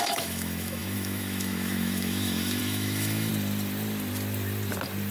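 A heavy knife chopping raw chicken on a wooden log chopping block: one sharp chop just after the start, then two lighter knocks near the end.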